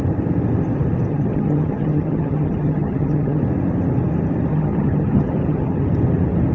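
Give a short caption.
Airbus A319 cabin noise heard from a window seat beside the wing engine: a steady, low rush of engine and airflow in flight.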